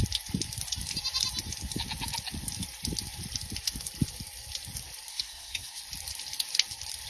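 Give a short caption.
Irregular low thumps and rumbles on the microphone.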